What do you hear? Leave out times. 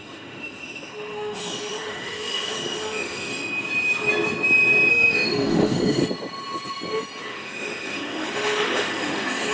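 Steel wheels of a slow-moving electric railcar and its trailing baggage car squealing on curved track.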